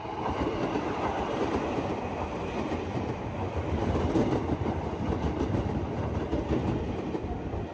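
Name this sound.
train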